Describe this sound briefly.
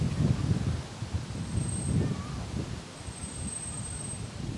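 Wind buffeting an outdoor camera microphone in gusts.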